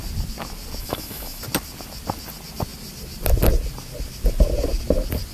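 Handling noise from a handheld camera on a grip: faint scattered clicks and scratchy rubbing, with a louder knock about three and a half seconds in as the camera is swung down.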